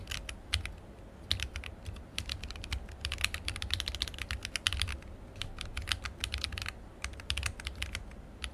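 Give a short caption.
Typing on a Corne split mechanical keyboard with lubed Polar Holy Panda tactile switches in an acrylic sandwich mount, under PBT OEM keycaps: quick runs of keystroke clacks with brief pauses between bursts.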